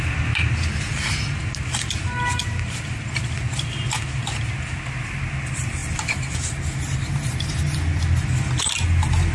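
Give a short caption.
Screwdriver working the ignition coil's mounting screws on a chainsaw: scattered small metallic clicks and scrapes as the screws are loosened, over a steady low hum.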